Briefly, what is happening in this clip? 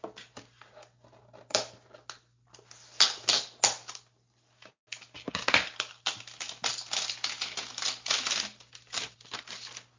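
Trading-card hanger boxes being opened: cardboard handled and torn, and the cards' cellophane wrappers crinkled and ripped open, in spells of crackling rustle with clicks and taps between.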